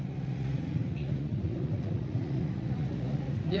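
Indistinct men's voices talking over a steady low hum, with one man's voice coming in clearly near the end.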